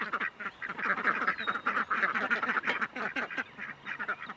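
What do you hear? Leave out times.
A flock of domestic ducks quacking continuously, many short calls overlapping in a busy, unbroken chatter.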